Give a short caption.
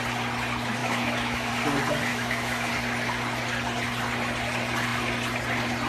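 Aquarium filter water trickling and splashing steadily into the tank, over a steady low hum from the pump.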